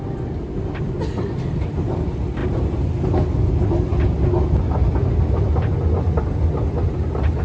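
Railway station noise: a steady low rumble with irregular clicks and clacks scattered through it, and a faint hum in the middle.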